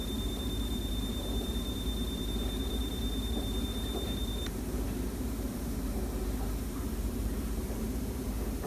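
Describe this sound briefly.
Steady electrical hum from a mains-powered coil apparatus.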